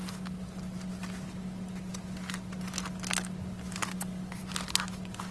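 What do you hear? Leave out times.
Paper and card rustling, with light clicks and taps, as a cardstock file case tied with twine is handled and turned over.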